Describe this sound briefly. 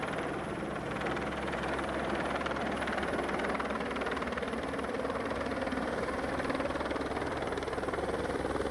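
AS350 (H125) single-turbine helicopter descending, hovering low and touching down, its rotor and turbine running loud and steady with a thin high turbine whine over the rotor noise.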